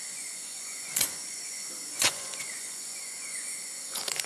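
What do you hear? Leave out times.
Rainforest insect chorus.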